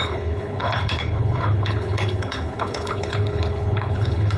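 Steel spoon clinking and scraping against a glass bowl while stirring a thin flour-and-water batter, in irregular taps, the sharpest about a second in.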